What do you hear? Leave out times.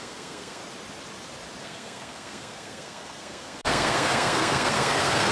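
Steady rush of falling water from a waterfall.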